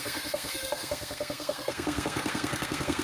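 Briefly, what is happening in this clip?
Engine-driven mobile circular sawmill running.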